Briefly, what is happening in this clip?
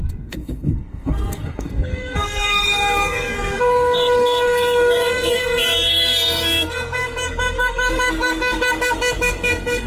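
Several car horns honking together at different pitches as a line of cars passes, over engine and tyre noise.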